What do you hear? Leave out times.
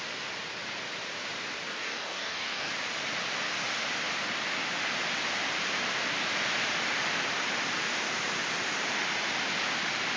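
Muddy floodwater pouring over a concrete weir in a flood control channel and churning in the whitewater below.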